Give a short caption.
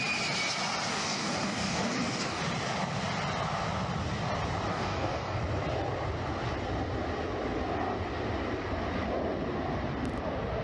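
Jet engines of a Tupolev Tu-154B-2 airliner, its three rear-mounted turbofans, running as it rolls past on the ground and moves away.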